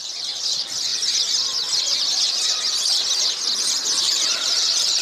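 Steady, dense high-pitched insect buzzing, like a cicada or cricket chorus. Near the end it stops and an animal call begins, its pitch arching up and down.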